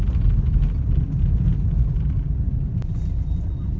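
Steady low rumble of a car on the move, heard from inside the cabin: engine and tyre noise.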